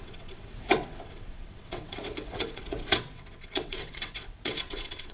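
Thin flat-blade screwdriver working loose the small brass emulsion tube in a snow thrower's carburetor: light, irregular metallic clicks and scrapes, closer together in the second half.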